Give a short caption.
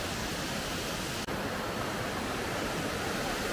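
Waterfall: water pouring over the shallow rim of a rock cascade, a steady rushing.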